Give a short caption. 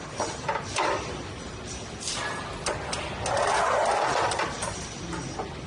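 A manual tile cutter being worked on a ceramic tile: clinks and scrapes as the tile is set on the rails.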